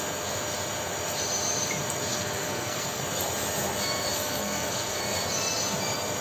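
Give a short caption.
Steady background hum and hiss with short, faint high-pitched chirps now and then and a couple of faint clicks.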